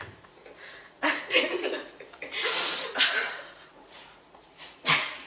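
Girls laughing in breathy, stifled bursts, with one longer breathy burst of laughter about three seconds in and a short, sharp louder burst near the end.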